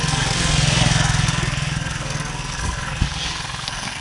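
A motor vehicle passing on the road, its low engine and tyre rumble swelling about a second in and then fading, with a couple of light knocks a little before the end.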